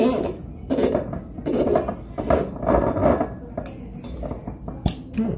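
Cork creaking and squeaking in the neck of a wine bottle as it is worked out with a waiter's corkscrew, in a series of short pulls about a second apart, with a sharp click near the end.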